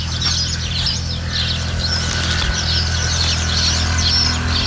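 Fresh coriander stems being picked and cut by hand, giving a run of small clicks and snaps with a sharp one about halfway through, over birds chirping and a steady low hum.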